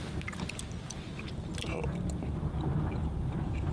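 Car cabin noise while driving: a steady low rumble of engine and road, with scattered small clicks.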